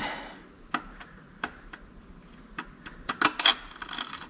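Scattered light metallic clicks and taps from parts being handled and worked loose by hand inside a stripped Renault J7R engine block, with a quick run of clicks about three and a half seconds in as the parts come free.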